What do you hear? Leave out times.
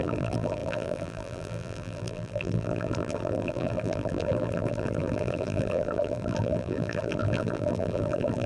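Muffled underwater water noise heard through a camera's waterproof housing. It is a low, gurgling wash that swells and eases in long spells.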